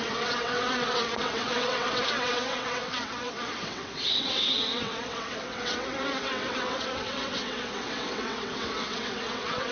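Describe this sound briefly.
Honeybees buzzing at the entrance of a hive in a mud wall: a steady, slightly wavering hum.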